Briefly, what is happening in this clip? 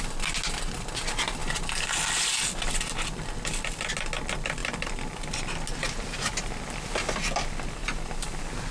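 Plastic packet of instant miso soup base being handled and torn open: a run of sharp crinkles and crackles.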